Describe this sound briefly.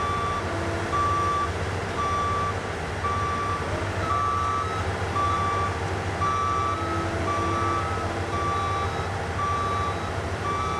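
A construction machine's reversing alarm beeping steadily, the beeps alternating between two pitches, over the constant low rumble of heavy diesel engines.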